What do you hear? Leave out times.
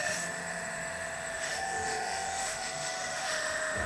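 Hydraulic pump motor of a full-hydraulic RC Volvo excavator, a steady electric whine that steps down and up in pitch several times as the load on the hydraulics changes.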